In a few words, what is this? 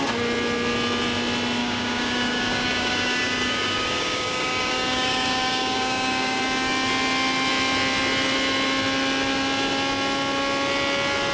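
race car engine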